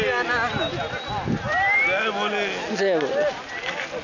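People's voices talking and calling out, with some long held and gliding calls.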